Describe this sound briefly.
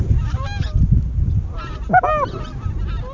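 Canada geese honking.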